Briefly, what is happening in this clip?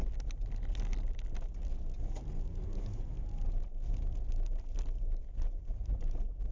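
Opel Kadett E Caravan driving slowly over a snow-covered street, heard from inside the cabin: a steady low rumble of engine and tyres, with a continuous crackle of the tyres on packed snow.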